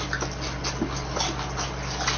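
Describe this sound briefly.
Eating sounds: chewing and lip-smacking, with light irregular clicks of chopsticks against plastic food containers and bowls, over a steady low hum.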